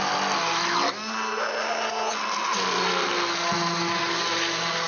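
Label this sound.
immersion blender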